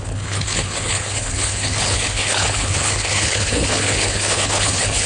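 Thin clear plastic bag crinkling and rustling as fingers work its tied top open, with a couple of sharper crackles around the middle.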